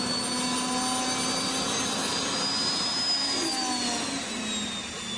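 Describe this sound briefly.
Small jet turbine engine on a homemade jet cart running with a loud rushing noise and a high whine. The whine rises gently.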